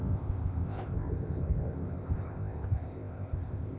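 City street traffic noise: a steady low hum of vehicle engines, with people's voices in the background.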